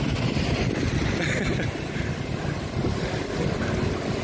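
Wind buffeting the microphone with road and tyre rumble, heard while riding a bicycle along a city road. A short shout comes about a second in.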